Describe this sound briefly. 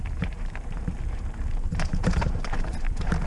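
Trek Roscoe 6 hardtail mountain bike rolling down a dirt singletrack.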